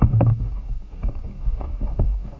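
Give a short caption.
Water sloshing and slapping around a plastic fishing kayak, with many irregular knocks and thumps against the hull as a large kingfish is handled aboard.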